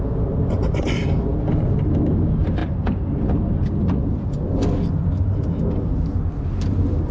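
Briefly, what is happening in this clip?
Steady low rumble of a car running nearby.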